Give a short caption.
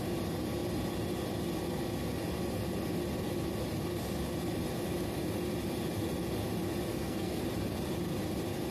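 Gas furnaces running in heat mode: ECM retrofit blower motor, draft inducer motors and lit burners together make a loud, steady rush of air with a steady hum.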